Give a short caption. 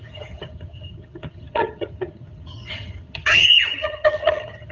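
A toddler laughing in short bursts.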